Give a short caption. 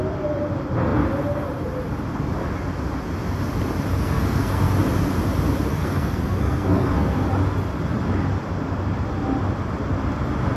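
Strong gusting wind and rain from an approaching waterspout, a steady low rush with wind buffeting the microphone, growing slightly louder.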